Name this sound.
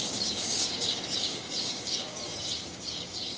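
bird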